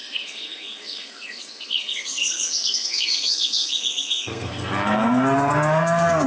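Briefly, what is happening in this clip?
Birds chirping.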